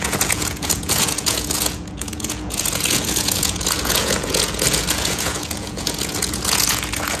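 Plastic jewellery pouches crinkling and rustling as they are handled, a dense run of crackles that eases briefly about one and a half seconds in.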